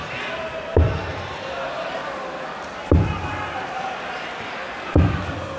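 Three steel-tipped darts thudding one after another into a Unicorn Eclipse HD bristle dartboard, about two seconds apart: one player's three-dart visit.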